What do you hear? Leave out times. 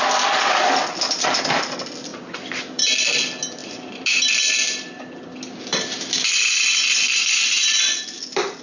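Dry penne pasta poured from a cardboard box into a glass jar, the pieces clattering and rattling against the glass. It comes in several pours with short pauses between, and a few single clinks of glass.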